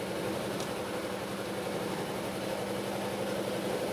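Steady drone of a running motor, an even hum with no change in level or pitch.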